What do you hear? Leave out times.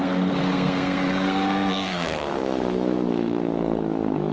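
Mini bike's small engine at full throttle.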